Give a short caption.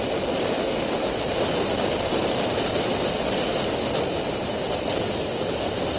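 Wind rushing over the microphone of a motorbike-mounted camera, mixed with the bike's road and engine noise as it rides through traffic.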